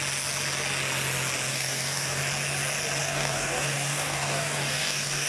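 Perkins diesel engine of a vintage tractor held at high revs under heavy load while pulling a weight-transfer sled, a loud, steady drone throughout.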